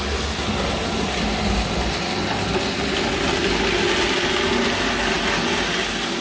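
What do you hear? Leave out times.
N-scale model locomotive running with its train, giving a steady, faint whirring hum from its small electric motor along with the rolling of the wagons over the track.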